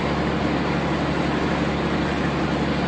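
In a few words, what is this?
ship engine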